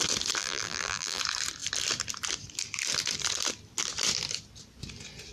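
Foil trading-card pack wrapper being torn open and crinkled by hand, a dense crackling rustle that thins out about three and a half seconds in.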